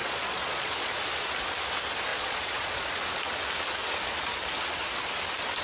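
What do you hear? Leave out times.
Steady rain falling, an even hiss with scattered sharper ticks of single drops.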